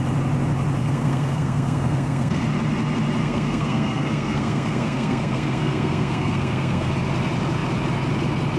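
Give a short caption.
KTMB Class 24 diesel locomotive engine running steadily.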